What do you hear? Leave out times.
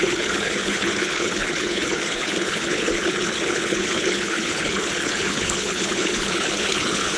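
Small creek flowing and trickling steadily.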